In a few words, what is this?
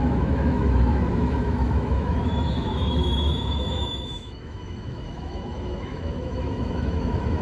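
subway train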